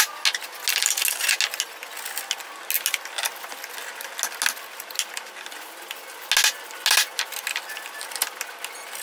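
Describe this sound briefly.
Hand chisel and a small brass box hinge being worked against a wooden box while the hinge is fitted: scattered light clicks, taps and scrapes of steel and brass on wood.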